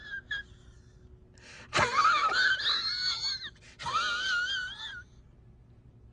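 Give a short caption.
A man's high-pitched, wheezing laugh in several bursts, its pitch wavering up and down.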